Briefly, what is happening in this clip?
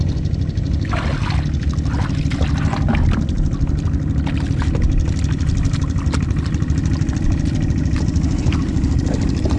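Hands splashing and squelching in shallow muddy water while groping through the mud for fish, in many short irregular splashes. Under them runs a steady low rumble.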